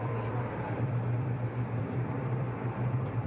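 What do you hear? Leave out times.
Sightseeing boat's engine droning steadily while underway, mixed with the rush of water and spray along the hull; the engine's low hum shifts pitch a few times.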